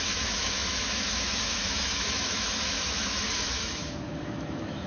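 Peppers, onions and broccoli sizzling as they sauté in oil in a pan, a steady hiss that drops away about four seconds in.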